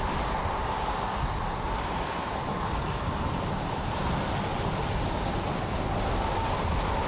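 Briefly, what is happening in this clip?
Wind buffeting the microphone: a loud, low rumble that swells and eases unevenly with the gusts.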